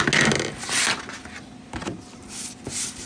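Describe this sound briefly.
Ink pad dabbed repeatedly onto a rubber stamp on a clear acrylic block.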